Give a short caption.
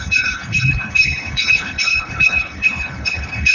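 Train cars rolling past, their wheels clicking in a quick, even rhythm over rail joints, with a high squeal from the wheels on the rails coming and going.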